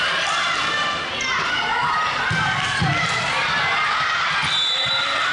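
Volleyball game in a large hall: girls' voices shouting and calling over one another, with a few dull thuds of ball contact.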